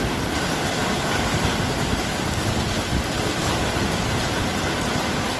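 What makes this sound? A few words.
rain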